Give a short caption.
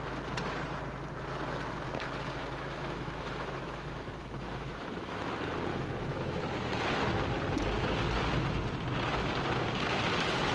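Heavy rain drumming on a car's roof and windscreen, heard from inside the moving car over a low engine hum.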